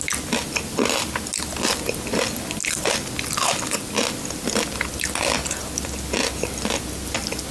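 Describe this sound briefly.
Close-miked eating of spicy fried chicken wings.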